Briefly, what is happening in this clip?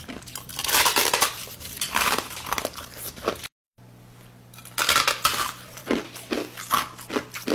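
Close-up crunching and crackling of packed crushed ice being bitten and chewed.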